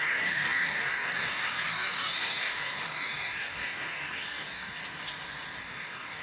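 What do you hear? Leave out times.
HO scale model freight train rolling past on its track, a steady rushing rumble of the motor and wheels.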